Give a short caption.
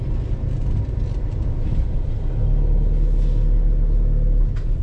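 Iveco motorhome driving slowly, its engine and road rumble heard from inside the cab.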